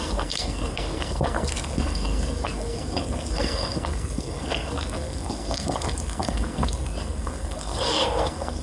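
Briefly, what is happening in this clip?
Close-miked mouth sounds of a man eating kottu roti by hand: irregular wet smacks, bites and crunches as he chews, a few louder than the rest. A steady low hum runs underneath.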